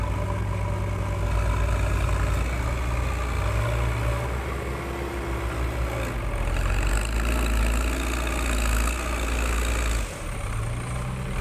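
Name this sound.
backhoe loader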